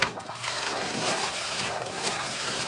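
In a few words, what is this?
washing machine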